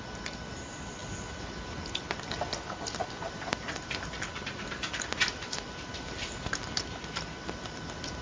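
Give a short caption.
Crab-eating macaque chewing and biting fruit close to the microphone.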